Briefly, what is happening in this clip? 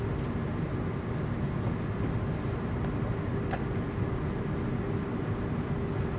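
Airbus A330-300 cabin noise while the airliner taxis: a steady rumble and hiss with a constant low hum.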